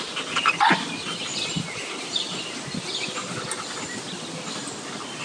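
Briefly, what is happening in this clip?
A dog panting faintly.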